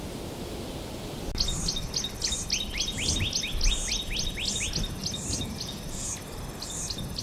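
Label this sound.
bird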